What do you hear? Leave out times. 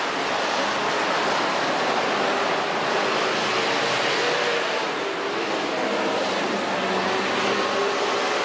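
Steady road traffic on a busy city avenue: a continuous wash of cars and buses driving past.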